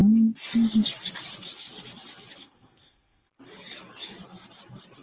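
Vine charcoal stick being scribbled across drawing paper to shade in darks: quick, scratchy back-and-forth strokes, several a second, in two runs of about two seconds with a short pause between.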